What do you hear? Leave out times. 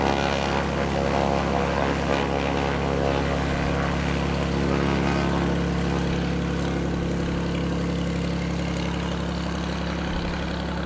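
Beechcraft A36 Bonanza's six-cylinder piston engine and propeller running steadily at low taxi power, slowly fading as the plane taxis away.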